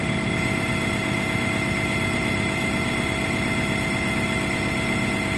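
Steady machinery hum with several steady tones, unchanging throughout, with no clicks or other distinct events.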